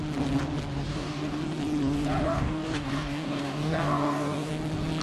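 Mass buzzing of a swarm of giant honeybees around their open comb, a steady droning hum, with single bees whizzing past close by about two and four seconds in. The colony is agitated by smoke from a palm-leaf torch held against the comb.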